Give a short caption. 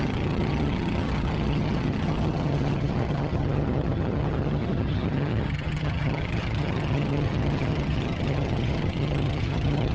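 Go-kart engine running hard on an onboard camera, under a broad rushing hiss from wind and the wet track.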